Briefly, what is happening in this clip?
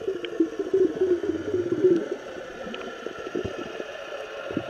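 A splash as the camera goes under the surface.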